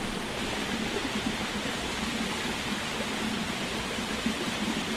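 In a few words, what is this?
train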